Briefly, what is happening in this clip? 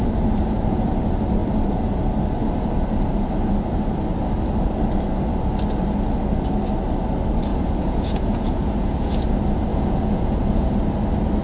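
Steady low rumble of a car's engine and tyres while driving slowly.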